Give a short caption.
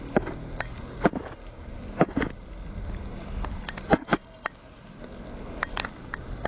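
Rushing wind and rain noise on a bicycle-mounted camera riding through heavy rain on a wet road.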